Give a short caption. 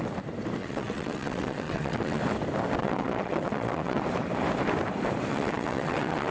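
Wind buffeting the microphone over the sound of off-road 4x4 engines running as they work through deep mud.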